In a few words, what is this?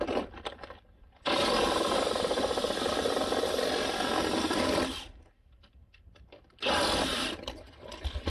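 reciprocating saw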